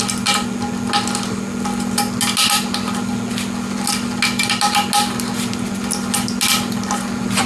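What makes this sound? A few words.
scooter clamp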